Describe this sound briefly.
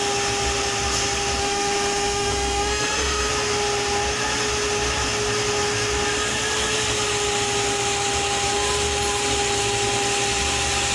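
Steady whir of a running electric motor with a hum held at two pitches, wavering slightly a couple of times.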